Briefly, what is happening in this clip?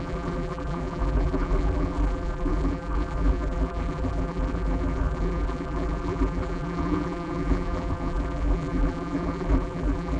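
Vehicle engine running steadily, heard from inside the cab as a constant low rumble with a steady hum over it.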